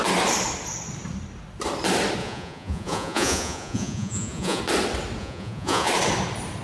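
Squash rally: the ball smacks off rackets, walls and floor about a dozen times, each hit echoing around the court, with sneakers squeaking on the wooden floor between shots.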